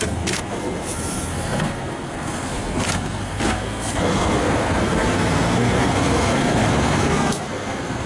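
A mahjong table wrapped in plastic sheeting is carried and set down on pavement, giving several sharp knocks and clatters in the first few seconds. These sit over a steady background of street noise, which grows louder about halfway through and cuts off abruptly near the end.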